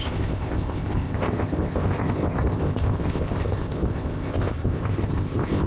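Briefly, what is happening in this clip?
Strong wind buffeting the microphone over choppy water, with the waves splashing against the side of a fishing boat in many short, irregular slaps.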